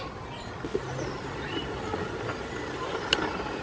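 Steady low background rumble with faint bird chirps and a few sharp clicks.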